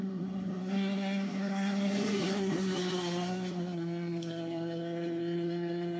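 Hyundai Excel rally car's engine held at high revs on a gravel stage, with a steady hiss of tyres and gravel underneath. The engine note drops slightly about three seconds in and then holds steady.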